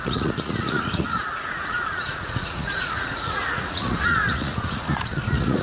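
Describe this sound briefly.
A chorus of many birds calling over one another, with higher repeated chirps above, and a few brief low rumbles.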